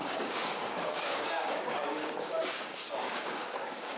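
A karate class drilling kicks and punches together: a continuous jumble of cotton uniforms snapping and rustling, bare feet on the mats, hard breathing and scattered voices.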